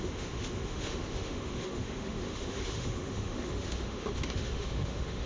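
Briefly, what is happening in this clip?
YouBike rental bicycle being ridden on a paved path: a steady low rumble of tyres and riding, with occasional sharp clicks and rattles from the bike.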